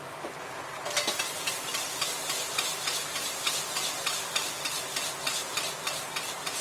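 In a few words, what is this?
wok ladle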